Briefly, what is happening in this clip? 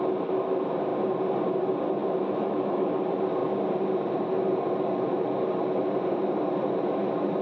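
Steady, loud rumbling roar of tornado wind, with a low drone running through it.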